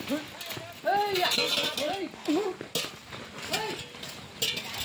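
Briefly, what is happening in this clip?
People shouting in short, repeated calls that rise and fall in pitch.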